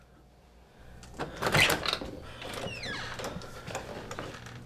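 A glass-paned door being unlatched and opened: a loud clatter of handle and latch about one and a half seconds in, followed by smaller knocks and a short falling squeak.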